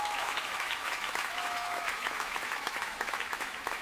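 Large audience applauding, many hands clapping together, the clapping slowly dying down.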